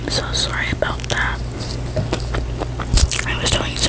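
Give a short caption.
Close-miked chewing and wet mouth sounds picked up by an earphone microphone held at the mouth. Scattered sharp clicks run through it.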